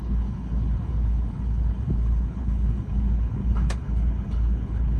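Steady low rumble of a river tour boat under way, with a brief sharp high-pitched sound about four seconds in.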